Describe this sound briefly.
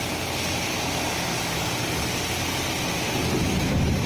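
Komatsu PC350 excavator's diesel engine running steadily under working load. Its revs swell a few times as the arm and bucket are worked.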